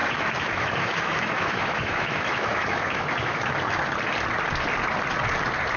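An audience applauding steadily, many people clapping at once, dying away just after the end.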